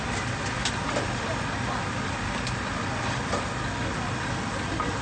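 Metal spatulas clicking against a hot iron griddle as okonomiyaki is worked, a few sharp clicks with the loudest about half a second in, over a steady background hum.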